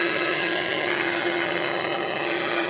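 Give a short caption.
Vevor MX400 mini lathe running, its motor giving a steady hum.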